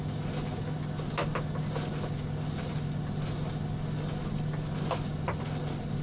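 Car alternator used as the motor of a homemade pottery wheel, running at speed with a steady hum. One sharp knock comes about one and a half seconds in, and two fainter ones follow near the end.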